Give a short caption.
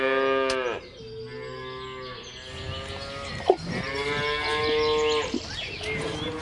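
Cows mooing.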